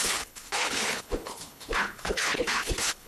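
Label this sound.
knocking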